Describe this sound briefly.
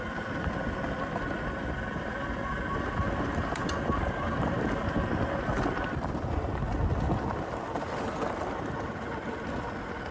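Zero FX electric motorcycle riding a dirt forest trail: the motor's whine slowly rises and falls in pitch with speed over the rumble of tyres on dirt and wind buffeting the microphone.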